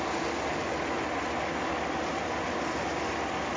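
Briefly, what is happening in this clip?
Paddy threshing machine running steadily: a loud, even mechanical drone with a constant hum.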